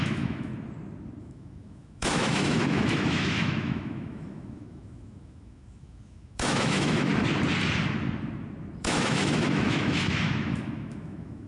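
Walther Gewehr 41 semi-automatic rifle firing 7.92×57mm Mauser: three single shots a few seconds apart, each followed by a long echo dying away.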